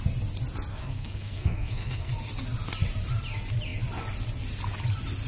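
Footsteps and brushing through wet weeds on foot, with a few clicks over a steady high hiss, and a few faint short chirps near the end.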